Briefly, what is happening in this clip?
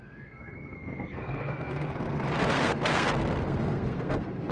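Family roller coaster train running along its steel track.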